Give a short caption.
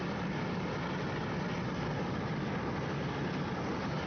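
Homemade metal-melting furnace fired by a forced-air burner, running steadily: an even rushing noise with a low hum that does not change.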